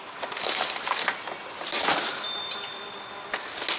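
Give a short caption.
Flying insects buzzing faintly, broken by a few sharp clicks and knocks.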